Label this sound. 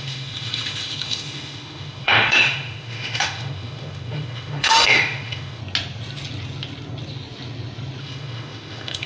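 pouring water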